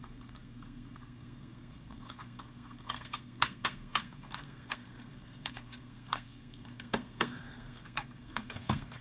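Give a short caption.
Fingers pressing a new stick-on rubber foot onto the plastic bottom cover of a Dell Latitude E6400 laptop.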